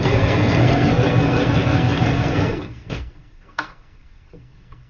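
Domestic electric sewing machine stitching steadily for nearly three seconds, then stopping, followed by two light clicks.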